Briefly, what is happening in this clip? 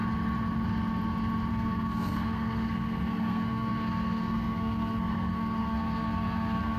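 A steady mechanical hum with constant tones, over a low street-traffic rumble.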